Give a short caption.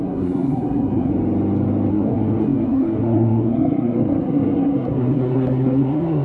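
Car engine heard from inside the cabin, its pitch climbing steadily as the car accelerates.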